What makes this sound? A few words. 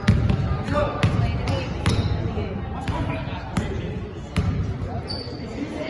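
basketball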